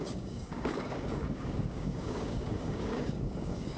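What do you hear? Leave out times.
Mountain bike descending a dirt trail: wind rushing over the camera microphone, tyre rumble and a run of short knocks and rattles from the bike over rough ground.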